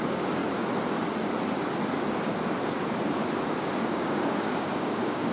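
Steady rushing of a waterfall and the stream below it, an unbroken hiss of falling and flowing water.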